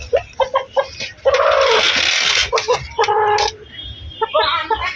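Desi rooster squawking as it is grabbed and held by hand: a loud, harsh squawk about one and a half seconds in, a shorter squawk right after, and more clucking toward the end.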